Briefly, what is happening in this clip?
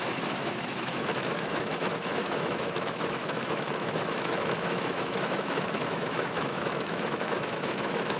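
Heavy rain drumming steadily on a car's roof and windscreen, heard from inside the cabin.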